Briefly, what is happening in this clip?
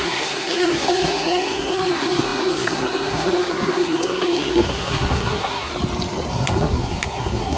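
Above-ground pool cartridge filter pump's electric motor humming steadily while it is still priming and not yet moving much water. Wind rumbles on the microphone.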